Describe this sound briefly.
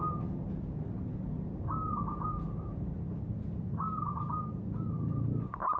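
Zebra dove (perkutut) cooing.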